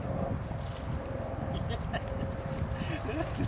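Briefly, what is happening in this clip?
Wind buffeting the microphone in a low, uneven rumble, with scattered rustles and clicks from a dachshund scampering after a plush toy dragged on a fishing line over grass and gravel.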